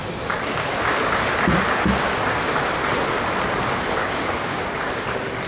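Audience clapping, building over the first second and slowly tapering off toward the end.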